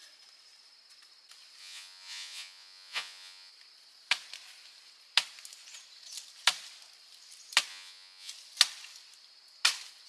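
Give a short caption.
Chopping with a blade.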